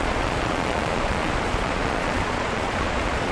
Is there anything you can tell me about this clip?
Soundscapes > Urban
WATRFall Dam with waterfall next to a water treatment facility, Lyckeby, Sweden
Recorded 18:21 08/04/25 Standing on a viewing point next to a waterfall going over a dam. This river infrastructure works as a power supply, a water source for a nearby water treatment building, and it even has a long ramp along a hill which allows fish to travel up the stream. The sound is mostly just the water cascading down, but sometimes there’s some faint traffic and bird sounds. Zoom H5 recorder, track length cut otherwise unedited.
Flow, Lyckeby, Waterfall